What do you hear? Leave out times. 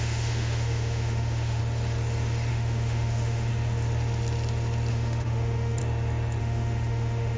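Thick curry masala sizzling in a nonstick frying pan while being stirred with a wooden spatula, over a steady low hum.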